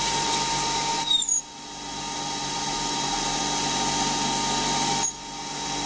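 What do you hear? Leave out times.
Small CNC lathe running.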